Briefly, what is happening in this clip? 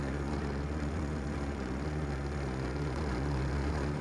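The 1946 Piper J-3 Cub's engine and propeller droning steadily in flight, heard from inside the small cabin.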